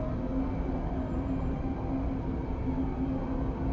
112台灣台北市北投區學園路1號國立臺北藝術大學圖書館 - the sound around the pond
the sound inside the bottle